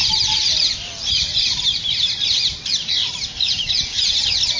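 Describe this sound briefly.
Birds chattering: a dense, continuous run of quick, high, downward-sweeping notes from several calls overlapping.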